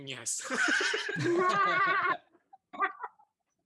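People laughing loudly on a video call, the laughter lasting about two seconds, then a short laughing burst near the end.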